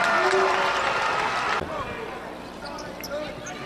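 Basketball arena sound: crowd noise dying away after a dunk, then, after a sudden drop about two seconds in, a quieter court with faint squeaks and a ball bouncing.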